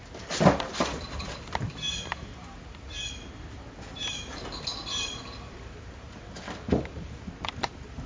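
Puppies playing on a tile floor: claws clicking and scrabbling, toys knocked about, with the loudest knock about half a second in and more clicks near the end. Four short high squeaks come between about one and a half and five and a half seconds in.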